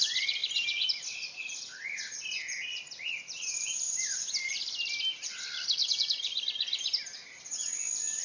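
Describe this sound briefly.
Forest songbirds singing.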